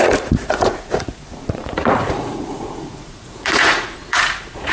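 Body clips being pulled and the plastic body shell of an RC truggy lifted off its chassis and set down: scattered light clicks and knocks, a louder rustle of the shell about three and a half seconds in, then a sharp click.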